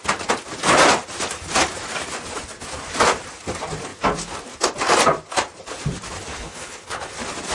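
Plastic and foam packing wrap rustling and crinkling in a string of short bursts as it is pulled off a heavily packed part.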